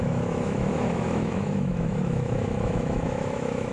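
Motorcycle engines running together at cruising speed: a steady low drone whose pitch rises and falls slightly.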